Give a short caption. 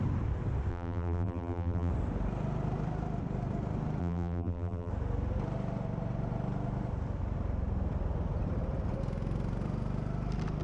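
Go-kart engine running hard, heard from on board, its pitch rising and falling again and again as the kart brakes into corners and accelerates out of them.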